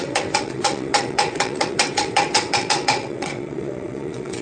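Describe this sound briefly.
Brass hand coffee mill being cranked, grinding coffee beans with a steady rasp.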